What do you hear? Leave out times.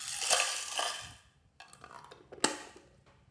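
Small beads rattling in a container as they are shaken out onto slime, in a run of bursts.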